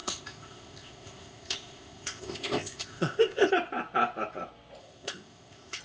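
Spoon and fork clinking and scraping on ceramic dinner plates while eating, as scattered sharp clicks. About halfway through, a person's voice makes a short run of quick pitched sounds, the loudest thing here.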